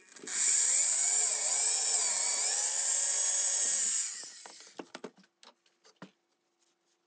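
Electric hand drill boring through a hard steel fork, its bit cutting the oiled metal with a wavering screech for about four seconds. The drill then stops, followed by a few light clicks and taps.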